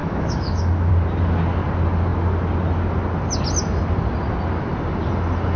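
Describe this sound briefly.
Airport apron ambience.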